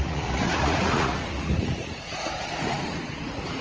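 Gusty wind buffeting the microphone over the wash of surf on a beach, cutting off abruptly near the end.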